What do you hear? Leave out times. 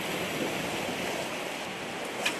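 Ocean surf: waves breaking and washing in.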